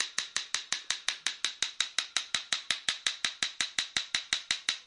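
High-voltage sparks snapping across the output of a car ignition coil pack fired by a strobe light's trigger circuit, about seven sharp snaps a second in an even rhythm, with a steady high whine from the strobe circuit underneath.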